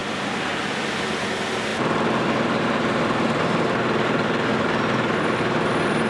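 Conveyor machinery carrying sprouted tulip bulbs runs steadily with a dense rattle, louder from about two seconds in.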